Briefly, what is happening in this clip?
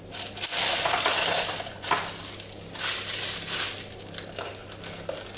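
Plastic piping bags being handled on a kitchen counter: crinkling and rustling in irregular short bursts, with a few light clinks against a glass, over a faint steady low hum.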